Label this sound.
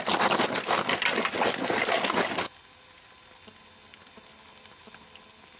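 gravel scraping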